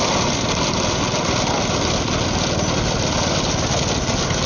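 Engine of the vehicle carrying the camera running steadily as it keeps pace with a racing bullock cart, with wind noise over the microphone.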